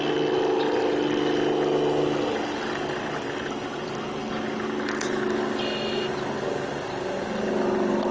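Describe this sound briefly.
Motor of a 32-inch RC model destroyer running on the water.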